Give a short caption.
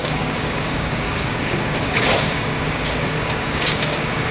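Steady drone of a concrete boom-pump truck's engine running, with a few short sharp clicks on top.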